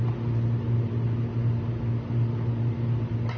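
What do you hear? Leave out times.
A steady low machine hum runs throughout.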